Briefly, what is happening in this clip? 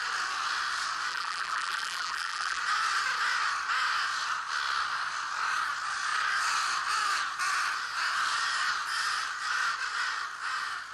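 A large flock of crows cawing.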